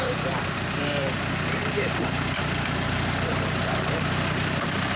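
Land Rover Discovery's engine running steadily as the stuck vehicle is recovered from a mud hole, with a few sharp clicks over it.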